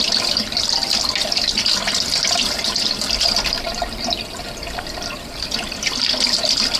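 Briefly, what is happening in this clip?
Kitchen faucet running, the water splashing over a smelt being rinsed by hand under the stream and into the sink.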